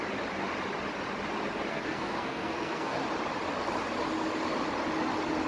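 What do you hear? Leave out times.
Steady traffic noise from a busy multi-lane highway and interchange below: an even wash of tyre and engine noise, with the hum of single vehicles showing through now and then.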